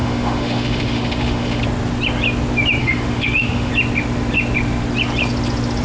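A songbird calling: a fast dry trill of about eight ticks, then a string of about a dozen short, quick chirps, faint over a steady low hum.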